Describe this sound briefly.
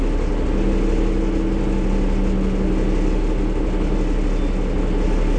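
Cummins ISL inline-six diesel engine of a New Flyer D40LF transit bus, heard from inside the cabin while the bus drives.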